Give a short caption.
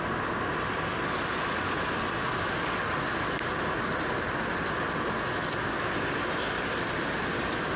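Steady road and engine noise inside a moving car's cabin.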